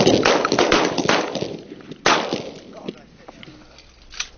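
Shotguns from several hunters firing a rapid volley of shots, thinning out over the first second and a half, with one more loud shot a little over two seconds in.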